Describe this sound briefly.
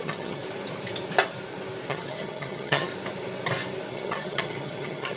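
A spatula scraping roasted marrow pieces off a metal baking tray into a plastic food processor bowl: irregular scrapes, clinks and knocks, with a steady low hum underneath.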